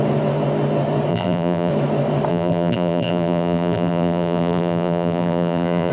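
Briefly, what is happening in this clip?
A metal spoon clinks now and then against a glass mixing bowl as spiced minced meat is scooped and pressed into bitter gourds. The clinks are scattered and sharp, over a steady low hum.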